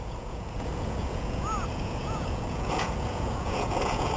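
Radio-controlled P-47 Thunderbolt model plane's motor, growing louder as the plane comes in low to land, over wind noise on the microphone. A single sharp click about three seconds in.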